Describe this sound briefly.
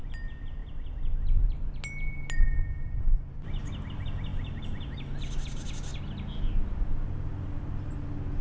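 Wind chime struck lightly a few times, its notes ringing on, with birds trilling.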